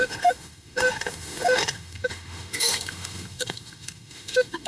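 Metal detector sounding a string of short, irregular beeps at two or three different pitches, mixed with a few sharp clicks and knocks.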